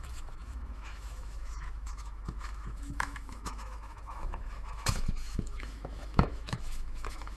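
Cardboard packaging being handled: a box's drawer-like inner tray slid and lifted out, with faint scraping and a few light taps of card against card.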